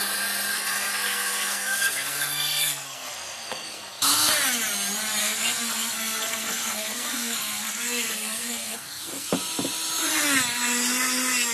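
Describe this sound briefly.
Table saw cutting old railway-sleeper hardwood in several passes, with short breaks between cuts.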